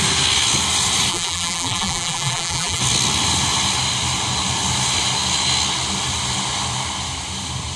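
Twin turboprop engines of a Dash 8-400 airliner running as it rolls along the runway after landing: a steady propeller drone with a thin high whine for a few seconds in the middle, slowly fading near the end as the plane moves away.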